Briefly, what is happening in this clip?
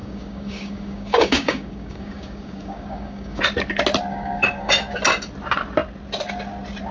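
Kitchen utensils and dishes clinking and knocking now and then: spoon, bowls and pot handled on a stone counter, over a steady low hum.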